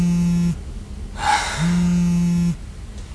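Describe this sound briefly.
Smartphone on vibrate buzzing against the desk with an incoming call.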